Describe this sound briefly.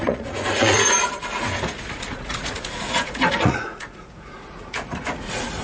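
Irregular clinks, rattles and knocks as a strapped-together grid of small computer tiles is handled and hooked onto a metal rod.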